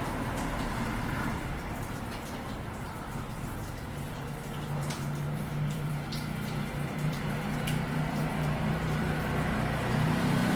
長濱鄉公所, Changbin Township - Rain
Rain, In the Square, Traffic Sound, Birds singing, Raindrops sound
Zoom H2n MS+XY
Taitung County, Changbin Township